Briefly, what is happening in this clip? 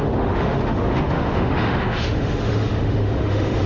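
Suzuki DR-Z400SM's single-cylinder four-stroke engine running under way while riding.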